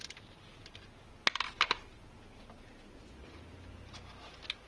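Sharp metallic clinks from a socket wrench and removed valve-cover bolts being handled: a cluster about one and a half seconds in, another just before two seconds, and a single click near the end.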